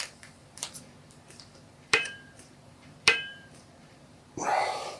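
Sharp metallic clinks from an adjustable spring hand grip strengthener being handled: three clicks, each with a brief ring, then a short soft rustle near the end.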